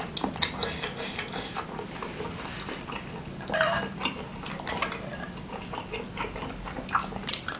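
Close-miked eating of seblak in spicy broth: a metal fork clinks and scrapes against a glass bowl, with wet chewing, and near the end a loud slurp as a forkful of noodles goes into the mouth.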